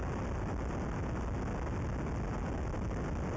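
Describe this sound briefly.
Steady, loud rush of wind buffeting a camera microphone mounted on the outside of a moving car, mixed with road noise.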